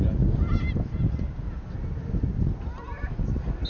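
Wind buffeting the microphone with a steady low rumble. A few faint, short distant calls are heard, about a second in and again near three seconds.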